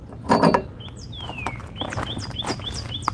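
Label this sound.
bird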